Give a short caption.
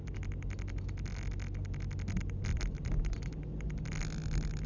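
Car's engine and tyres running at low speed, a steady low rumble heard from inside the cabin.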